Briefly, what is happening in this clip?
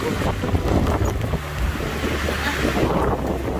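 Blizzard wind gusting hard against the microphone: a loud, uneven rushing noise that swells and eases.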